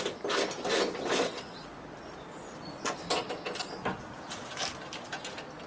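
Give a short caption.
Clicks and light metallic knocks from hand tools and bolts as a headlight unit is fitted.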